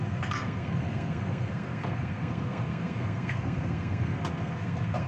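Spicy chicken-feet sauce boiling in a wok over a gas burner: a steady low rumbling hiss with a few sharp pops of bursting bubbles, the loudest about half a second in.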